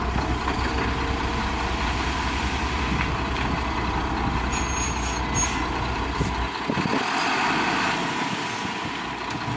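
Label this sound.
dump truck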